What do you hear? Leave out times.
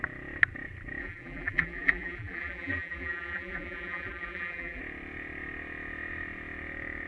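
Honda TRX400EX quad's single-cylinder four-stroke engine running as it is ridden.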